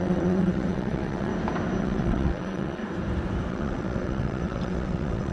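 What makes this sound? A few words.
engine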